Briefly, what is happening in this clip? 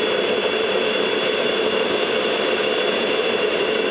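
Homemade propane gas forge running with a vacuum cleaner blowing air into its burner: a steady, loud rush of blower and flame with a thin high whine on top.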